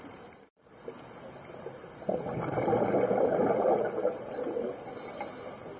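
Underwater sound through a diver's camera: a low hiss, then, about two seconds in, a louder bubbling rush of a scuba diver's exhaled regulator bubbles that eases a little near the end. The sound cuts out completely for a moment just under a second in.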